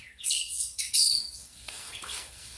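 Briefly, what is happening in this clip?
Ducklings peeping: several runs of quick, high peeps, one after another, with short lulls between them.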